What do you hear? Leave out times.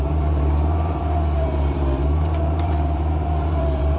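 Bobcat 743 skid steer engine running hard with a steady whine that follows engine speed.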